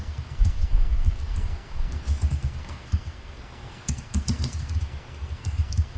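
Typing on a computer keyboard: a quick run of keystrokes, each with a dull thud, a short lull about three seconds in, then more keystrokes.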